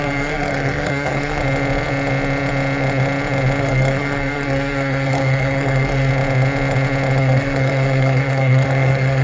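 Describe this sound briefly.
Traxxas Nitro 4-Tec RC car's small nitro glow engine running on its first run.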